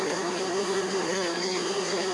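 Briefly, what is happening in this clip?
Paramotor engine and propeller running steadily in flight, holding one constant pitch.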